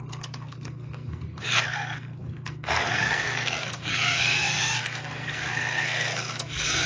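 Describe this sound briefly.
Toy RC car's small electric motor and plastic gears whirring in repeated bursts, rising and falling in pitch as it drives back and forth across a wooden floor.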